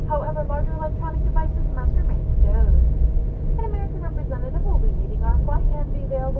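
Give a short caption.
Airliner cabin during the landing rollout: a steady low rumble from the aircraft with a thin, constant whine, under the talk of other passengers.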